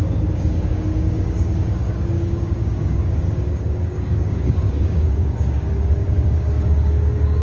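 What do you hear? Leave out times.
Cabin sound of a natural-gas (CNG) city bus under way.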